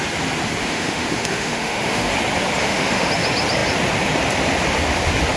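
Steady outdoor rushing noise, with a faint short run of high chirps about halfway through and low rumbling near the end.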